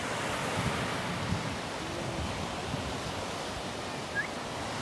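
Baltic Sea surf breaking and washing up a sandy beach: a steady rushing wash of waves.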